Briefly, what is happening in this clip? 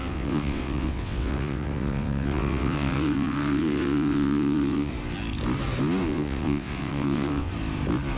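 Motocross dirt bike engine heard from on board, revving up and down continually as the rider accelerates, backs off and shifts around the track.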